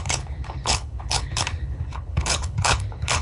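Handheld tape-runner adhesive dispenser clicking and ratcheting as it is stroked across the back of a small cardstock piece, a quick, irregular string of sharp clicks, about three or four a second.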